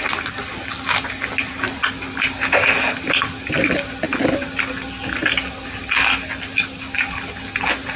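Two people eating rice and curry with their hands: soft, wet chewing and lip smacks in short, irregular clicks. A faint, steady hum runs underneath.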